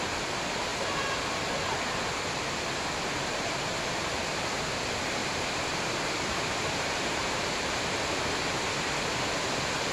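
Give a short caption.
Steady, even rushing noise with no distinct shuttlecock hits or voices standing out.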